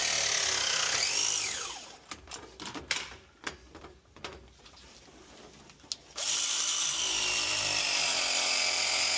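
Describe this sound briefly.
Battery-powered copper press tool crimping press fittings.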